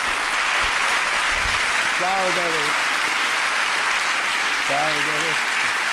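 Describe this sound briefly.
Audience applauding steadily.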